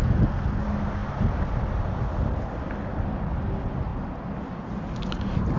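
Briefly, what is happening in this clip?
Wind buffeting the microphone.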